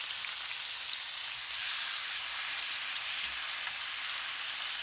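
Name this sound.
frying meat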